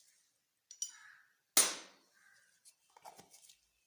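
Kitchenware being handled on a tabletop: one sharp knock a little under two seconds in, a lighter tap before it, and a few soft clicks near the end.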